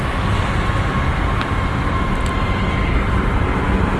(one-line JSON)
{"title": "Montreal: Parc & Laurier (waiting for Bus #51) - Parc & Laurier (waiting for Bus #51)", "date": "2009-02-12 00:38:00", "description": "equipment used: Olympus LS-10 & OKM Binaurals\nWaiting for bus 51 to arrive at Parc & Laurier to take me home. Listen for the late-night aggressive drivers.", "latitude": "45.52", "longitude": "-73.60", "altitude": "83", "timezone": "America/Montreal"}